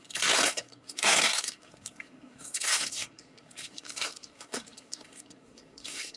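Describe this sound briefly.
Plastic bag crinkling and rustling in bursts as it is handled and pulled open.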